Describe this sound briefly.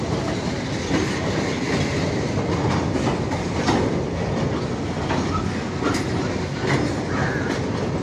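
Long goods train of tank wagons rolling past at steady speed, steel wheels clattering over the rail joints in an irregular run of clicks over a continuous rumble.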